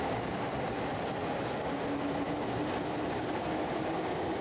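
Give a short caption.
209 series 500-subseries train's Mitsubishi GTO-VVVF inverter whining as the train pulls away.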